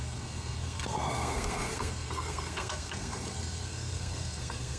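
A few light metallic clicks from a small socket wrench snugging the ignition coil's mounting bolts on a Briggs & Stratton small engine, with the feeler gauge held in the air gap. A steady low hum runs underneath.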